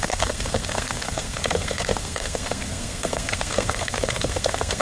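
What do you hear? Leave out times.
Silenced Leopold FC660C Topre keyboard typed on continuously: quiet, dampened keystrokes from its rubber-dome switches with 45 g domes, purple sliders and lubed stabilizers, with faint room hiss underneath.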